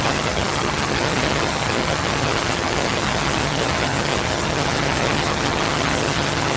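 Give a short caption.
Loud, steady hiss of radio static on the analog FPV video link's audio, the signal weak at long range, with a low hum underneath that comes and goes.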